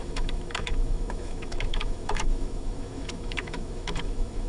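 Computer keyboard and mouse clicking: about fifteen light, irregular clicks and taps spread over a few seconds.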